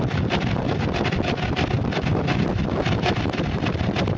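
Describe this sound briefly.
Wind rushing and buffeting on the microphone, with road noise from a mountainboard's pneumatic tyres rolling fast down asphalt.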